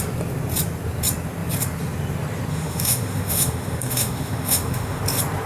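A hand-held metal vegetable peeler scraping the skin off a raw potato in short, quick strokes, about two a second.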